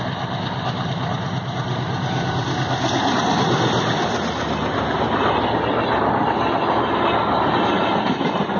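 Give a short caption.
An Indian Railways express train passing close at speed.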